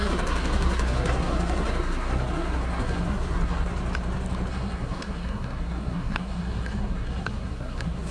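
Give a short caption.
Diesel engine of a Mercedes tow truck idling, a steady low hum that grows louder as it is approached and fades as it is passed.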